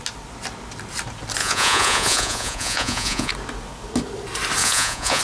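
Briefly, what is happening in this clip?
A square of kami origami paper rustling and crinkling as hands fold it, run the crease and unfold it again, with many small sharp crackles from the paper.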